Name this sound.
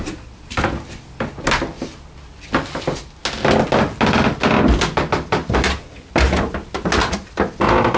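footsteps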